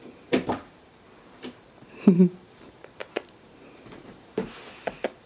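A few scattered light knocks and taps, with a short, louder low sound about two and a half seconds in.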